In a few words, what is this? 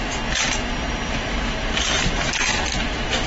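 clicks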